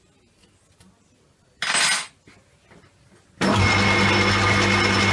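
A brief clatter about one and a half seconds in, then the metal lathe starts and runs at steady speed, its motor humming and the chuck spinning the block on its mandrel, a short spin to check the work is seated and running true.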